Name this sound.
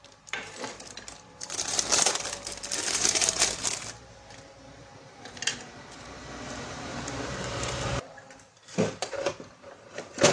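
plastic bag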